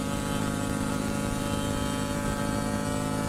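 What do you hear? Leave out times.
Crypton 135 underbone motorcycle's single-cylinder four-stroke engine running steadily at cruising speed, its note holding one pitch.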